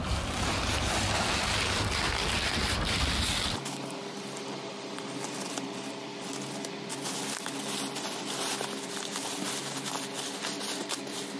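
Thin plastic courier bag crinkling and rustling as it is handled and cut open with scissors, then bubble wrap rustling. It is louder with a low rumble at first, turns quieter after an abrupt change about three and a half seconds in, and has one sharp click near the middle.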